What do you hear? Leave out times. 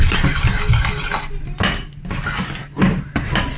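A metal spoon scraping and clinking against the sides and bottom of a stainless steel saucepan, stirring a thick chocolate mixture of condensed milk and cocoa powder as it cooks down and thickens.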